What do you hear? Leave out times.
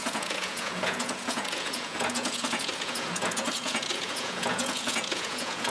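Dimter ProfiPress high-frequency gluing press running, with a continuous dense clatter of rapid clicks and knocks from its feed and press mechanisms as wooden strips pass through.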